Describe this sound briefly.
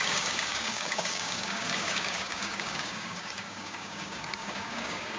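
Postwar Lionel O-gauge NW2 diesel switcher model running on three-rail track, its motor and wheels making a steady mechanical rumble.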